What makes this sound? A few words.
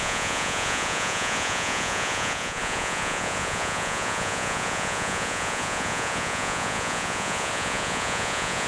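waterfall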